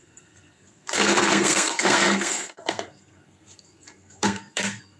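Hand-operated plastic vegetable chopper mincing pieces of fresh ginger: about a second in, its blades whir and rattle fast for about a second and a half, then stop. A few sharp plastic clicks follow as the chopper lid is handled.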